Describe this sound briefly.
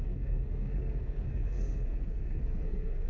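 Cabin noise of a Suzuki S-Presso driving in heavy rain: a steady low rumble from its small three-cylinder engine and tyres on the wet road, under an even hiss of rain on the car.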